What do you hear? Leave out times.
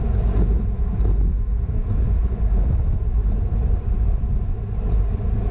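Steady, loud wind rumble on the microphone of a GoPro carried by a bicycle racing at speed in a criterium pack.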